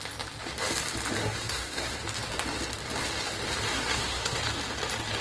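Bread omelette frying in butter in a nonstick pan on a low gas flame: a faint, steady sizzle with fine crackling.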